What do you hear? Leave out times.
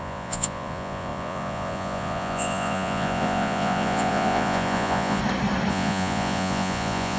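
A three-car Tatra T4D tram train approaches and passes, its running noise and low rumble growing louder.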